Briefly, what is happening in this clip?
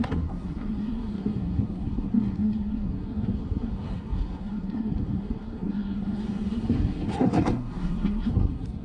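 Honda outboard motor running steadily.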